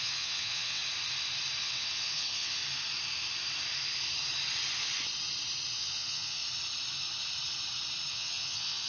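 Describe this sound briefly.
Steady high hiss of air rushing through a vacuum pick-up (a porous vacuum chuck) as it holds and lifts a thin LED PCB strip.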